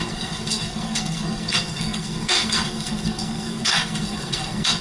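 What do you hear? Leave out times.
Crackling log-fire ambience from the TV's CineMagraph Fireplace living photo.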